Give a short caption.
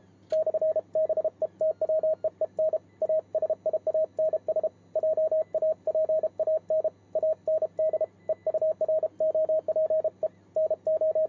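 Morse code (CW) as a single mid-pitched beep keyed on and off in fast dits and dahs from a single-lever paddle, heard through the transceiver's speaker.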